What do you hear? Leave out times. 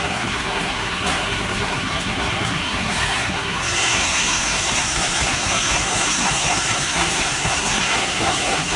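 Case steam traction engine running belted up, driving a long flat belt off its flywheel: a loud, steady mechanical rush with hiss.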